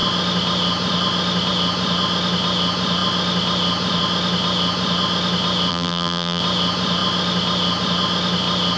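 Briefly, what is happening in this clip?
Steady hum and hiss with a high, faintly pulsing whine, unchanging throughout.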